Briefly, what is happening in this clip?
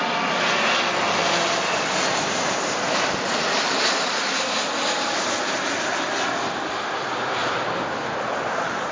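Twin GE90 turbofans of a Boeing 777-200ER on final approach at approach power, swelling to a loud roar as the airliner passes close by.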